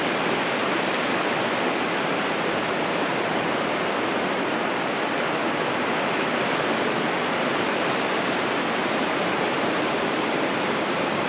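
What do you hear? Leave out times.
Ocean surf breaking on a beach: a steady, even rush of noise with no single wave crash standing out.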